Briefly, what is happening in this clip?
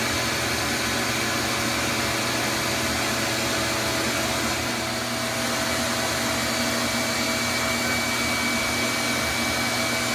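Bee vacuum motor running steadily: a constant whir with a few fixed tones.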